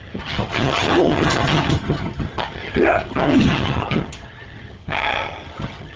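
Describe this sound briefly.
Punches, knees and kicks landing on a freestanding rubber-torso striking dummy: a run of thuds and slaps, several strikes with gaps between. Short grunts and hard breathing from the exertion come with the blows.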